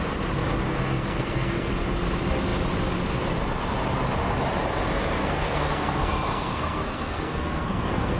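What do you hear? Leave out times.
Car driving at speed, heard from inside the cabin: steady engine and tyre noise on a wet road.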